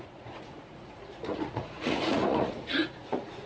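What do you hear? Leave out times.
Cardboard box being handled and opened by hand: irregular scrapes, rubbing and light knocks of the cardboard.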